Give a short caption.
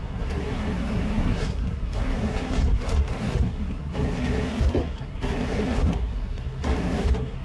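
Heavy rotator wrecker (Kenworth V100) running steadily, a low engine rumble with a steady hum over it, while the hook and rigging are worked.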